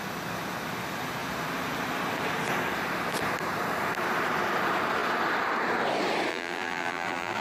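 Road traffic noise, with a vehicle passing that is loudest about five and a half seconds in. A few short, sharp clicks come between two and a half and four seconds in.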